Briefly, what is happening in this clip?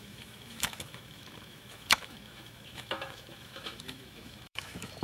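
Water splashing and dripping in a metal basin as raw chicken pieces are washed and handled in it, with a few sharp knocks.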